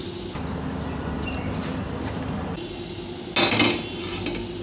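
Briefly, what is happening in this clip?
Kitchen sounds of cooking: several sharp clanks and clinks of utensils against steel pans.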